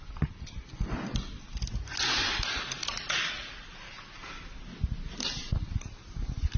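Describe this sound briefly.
Giant panda chewing bamboo close to the phone.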